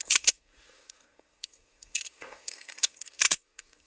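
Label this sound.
pistol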